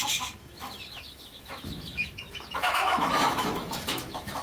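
Chickens clucking and cheeping, with a louder, noisier stretch from about two and a half seconds in.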